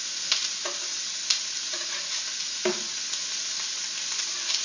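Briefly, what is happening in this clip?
Square sausages and chopped onion frying in pans, a steady sizzling hiss, with scattered clicks and scrapes of a utensil against the frying pan as the sausages are moved.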